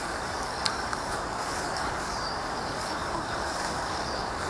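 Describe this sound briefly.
Outdoor ambience: a steady high insect drone.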